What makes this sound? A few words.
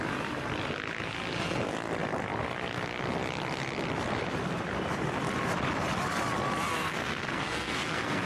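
motorcycle engines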